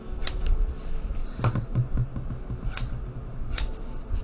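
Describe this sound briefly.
Scissors cutting through thin cardboard, with about five sharp snips of the blades spread through the cut.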